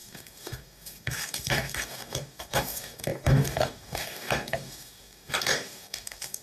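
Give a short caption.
Plastic Play-Doh moulds and modelling dough being handled: scattered clicks, knocks and rustles.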